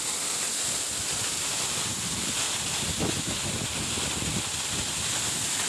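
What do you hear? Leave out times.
Waterfall crashing down a rock face close to the microphone: a loud, steady rush of falling water, with irregular low buffeting on the microphone from wind or spray.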